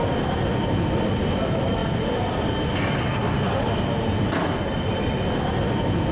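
Steady machinery hum and rumble of a workshop hall, with a faint high whine held throughout and one sharp click a little after halfway.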